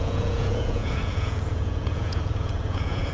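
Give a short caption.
Motorcycle engines running as the bikes pull away at low speed: a steady low rumble.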